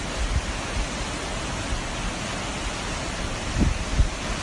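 Steady rushing noise of the Musi river in spate, fast floodwater pouring past a wall, with a couple of low thumps on the microphone about three and a half seconds in.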